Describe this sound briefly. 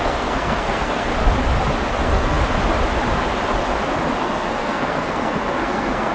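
A small river rushing over sandstone in shallow rapids, a steady unbroken splashing, with low buffeting now and then.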